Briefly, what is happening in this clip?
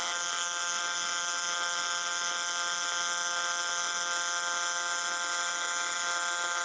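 TIG welding arc, a steady electric buzz that holds one even pitch without a break.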